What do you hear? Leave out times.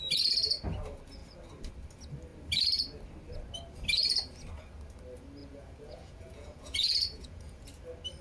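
Canary chirping.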